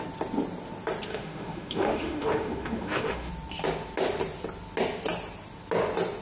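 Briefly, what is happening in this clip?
Metal forks and spoons clinking, tapping and scraping on plastic plates as small children eat.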